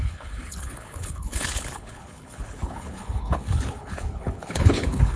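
Water poured from a plastic bottle onto dry wheat bran in a plastic basin at the start, then a hand mixing and squeezing the wet bran against the basin in irregular strokes.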